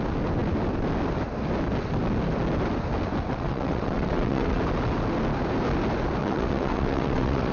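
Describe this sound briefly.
Loud, steady wind rush buffeting a helmet-mounted camera's microphone on a moving motorcycle, with the bike's running and road noise mixed in underneath.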